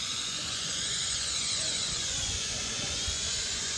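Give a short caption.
X5C-1 toy quadcopter's four small electric motors and propellers whining as it lifts off and hovers, the pitch sliding down and up as the throttle changes.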